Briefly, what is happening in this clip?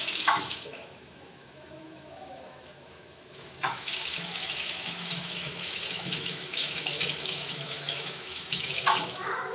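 Infrared sensor faucet switching on and off, running water into a ceramic bathroom sink.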